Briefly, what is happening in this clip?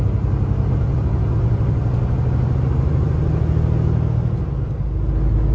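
Kenworth T680 semi-truck's diesel engine and road noise heard inside the cab while cruising.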